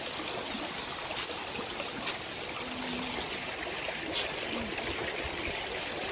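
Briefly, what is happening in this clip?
A shallow stream running over stones, a steady rushing hiss, with a few scattered sharp clicks and snaps. A brief low rumble opens it.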